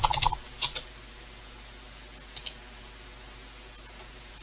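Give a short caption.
Computer keyboard and mouse clicks.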